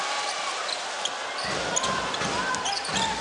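Basketball game sound on court: a steady crowd hum, a ball being dribbled and short sneaker squeaks on the hardwood. A low rumble comes in about one and a half seconds in.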